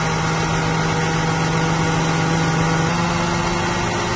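Formula 1 car's turbocharged V6 hybrid engine running at low, steady revs on a slow in-lap, heard as a steady hum through the team radio feed; its pitch steps slightly about three seconds in.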